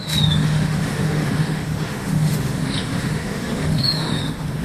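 A few short, high chirps from small birds over a low, steady hum of outdoor ambience.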